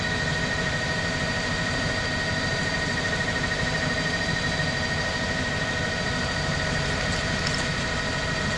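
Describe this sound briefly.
Steady drone of a helicopter's turbine engine and rotor, a low rumble with a constant high whine.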